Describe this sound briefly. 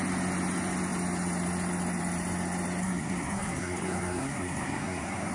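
Massey Ferguson 8450 tractor's six-cylinder diesel engine running steadily while pulling a plough.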